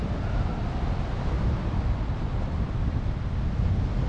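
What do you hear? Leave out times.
Wind buffeting a helmet-mounted camera microphone during descent under an open parachute.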